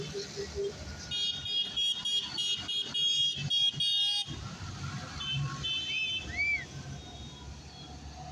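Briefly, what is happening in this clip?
Tractor engines rumbling past.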